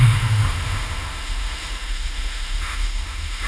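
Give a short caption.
Skis sliding and scraping over packed snow with wind rushing on a pole-mounted GoPro's microphone: a steady rough hiss and rumble.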